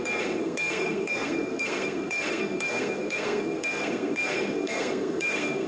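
Hand hammer striking a red-hot knife blade on a steel anvil, about two even blows a second, each with a short high ring. The blade, forge-welded from mattress coil-spring steel, is being forged toward its final shape.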